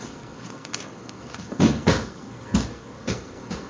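A few short, soft clicks and knocks from a baby picking Cheerios off a plastic high-chair tray and eating them, the two loudest about two seconds in.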